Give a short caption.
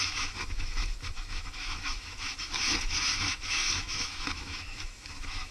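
Wind and tyre hiss from a mountain bike rolling fast on a wet paved lane, heard through an action camera, with a low rumble and small scratchy rattles throughout.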